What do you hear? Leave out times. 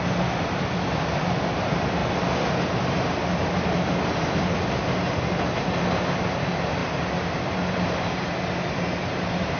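Autorack freight cars rolling past on the track: the steady noise of steel wheels running on rail, with a low hum underneath throughout.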